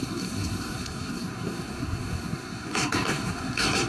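Butter sizzling faintly as it melts in a cast iron Dutch oven over a fire. A few sharp knocks with a short metallic ring come about two and a half seconds in and again about a second later, as the spoon strikes the pot.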